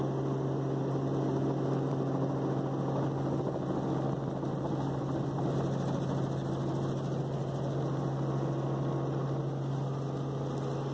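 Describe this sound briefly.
Helicopter engine and rotor heard from inside the cabin: a steady drone with a strong low hum, unchanging through the approach to land.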